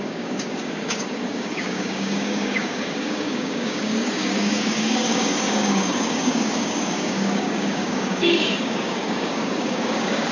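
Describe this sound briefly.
Busy road traffic: buses and cars running past.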